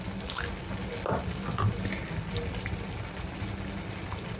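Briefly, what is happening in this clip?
Teaspoon scooping wet tomato pulp out of a tomato into a plastic container.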